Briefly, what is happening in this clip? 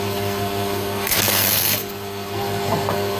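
MIG welder tack-welding a V-band exhaust flange.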